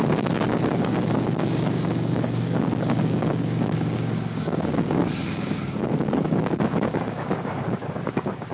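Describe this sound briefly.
Motorcycle running along at road speed, its engine mixed with heavy wind buffeting on the microphone.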